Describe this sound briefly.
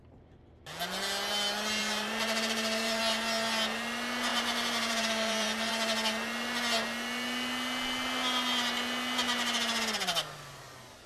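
Handheld high-speed rotary tool with an abrasive wheel running and grinding the steel jaw of an antique W&B railroad wrench clamped in a vise. Its whine dips in pitch each time the wheel bites and recovers as it eases off.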